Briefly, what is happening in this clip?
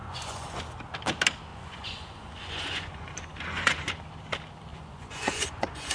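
Flexible flush-cut hand saw trimming a protruding wooden dowel flush with a hardwood chair rail.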